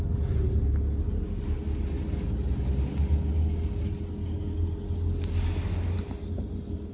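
Low, steady engine and road rumble of a car heard from inside the cabin while driving, with a faint constant hum above it.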